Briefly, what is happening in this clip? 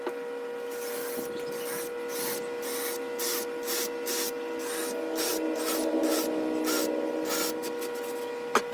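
A pen ticking off inch marks along a ruler on an MDF board.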